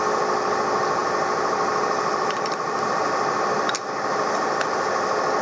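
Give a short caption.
TOS SN63B lathe running with a steady mechanical hum.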